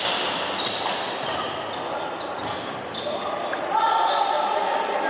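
Badminton rally in a reverberant indoor hall: racquets crack sharply against the shuttlecock, with other short knocks and a background murmur of voices. About four seconds in comes a drawn-out high-pitched sound lasting about a second, the loudest moment.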